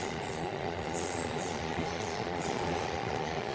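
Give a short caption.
JR Yamanote Line E235-series electric train running along the line, heard from inside the front car: a steady rumble of wheels and running gear with faint rail clicks.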